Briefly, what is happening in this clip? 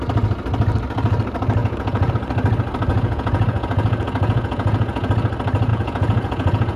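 Diesel tractor engine running steadily with a low, even pulse.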